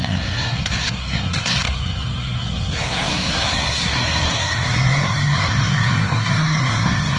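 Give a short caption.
Engine of a borewell drilling rig and its compressor truck running steadily.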